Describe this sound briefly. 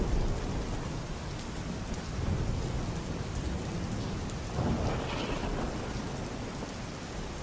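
Steady rain with rolling thunder.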